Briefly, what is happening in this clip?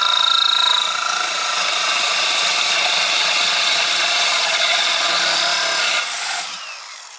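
Corded electric drill boring a hole through aquarium glass with a hole saw, the cut kept wet with poured water. The motor whine and grinding run steadily.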